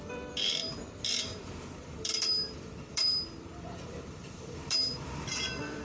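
Long steel tire bar striking and prying against a truck trailer's wheel rim, working the tire off by hand: three sharp metallic clanks with a short ringing tone, a little over two seconds in, about three seconds in and just before five seconds, with rasping scrapes early on.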